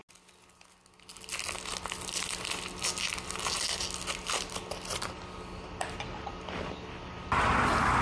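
Clear plastic wrapper crinkling and crackling in the fingers, in quick irregular clicks, as it is handled and opened. About a second before the end it gives way abruptly to a louder, steady outdoor rushing noise.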